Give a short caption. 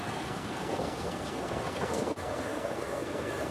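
Combine harvester running loud and steady as it travels.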